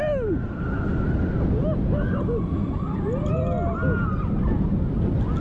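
Mack Rides Stryker roller coaster train at speed, heard from on board: a loud, steady rush of wind on the microphone and wheel rumble on the steel track. Over it, riders scream and whoop in many short rising-and-falling cries.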